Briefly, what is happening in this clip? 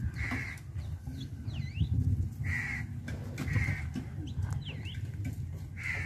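Birds calling.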